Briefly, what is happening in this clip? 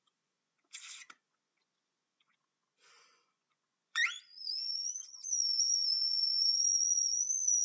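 Trumpet played in its extreme upper register, aiming for the G above triple high C. A few short squeaky attempts come first.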